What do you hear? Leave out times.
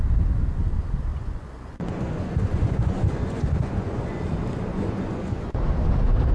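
Wind buffeting the microphone in uneven low rumbles.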